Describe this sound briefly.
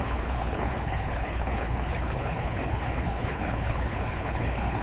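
Running noise of a Tokyu Toyoko Line limited express commuter train heard from inside the car: a steady low rumble of wheels on rail.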